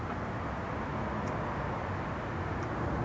France, Ille, repellents / répulsifs - Repellents / Répulsifs
A private house surrounded by 3 cats and dogs repellents. 1 in the foreground.
Ille-sur-Têt, France, 2 November 2009